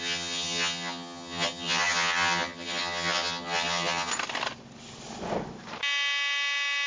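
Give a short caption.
Knocking and clattering of a paint pressure pot being loaded and its lid handled.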